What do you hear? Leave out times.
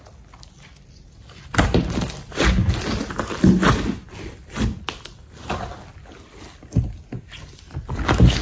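A large mass of orange slime mixed with clay being squished, pressed and stretched by hand, giving irregular runs of wet squelches, pops and crackles as trapped air bursts.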